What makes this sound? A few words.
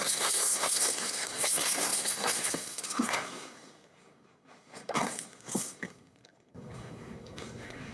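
food processor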